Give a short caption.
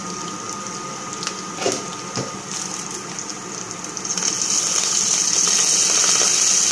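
Mustard, cumin and fenugreek seeds crackling and popping in hot oil.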